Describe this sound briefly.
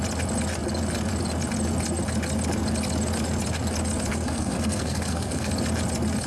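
Cessna 182 Skylane's six-cylinder piston engine running steadily at low taxi power, heard from inside the cabin.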